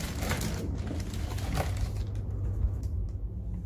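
Plastic packaging bags crinkling faintly as they are handled, with a few light crackles in the first two seconds and then quieter.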